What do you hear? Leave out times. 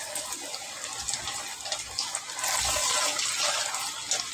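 Breaded chicken-and-potato cutlets deep-frying in hot oil.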